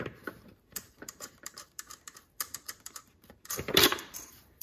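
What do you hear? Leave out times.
Hands working a plastic fuel tank and its mounting hardware on a Stihl FS81 trimmer: scattered clicks, scrapes and light rattles as the tank is slid on over the bolts and nuts are put on, in short bursts with pauses between.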